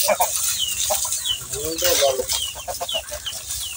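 Aseel chickens clucking, with short high falling chirps repeating throughout and a lower bending call about two seconds in.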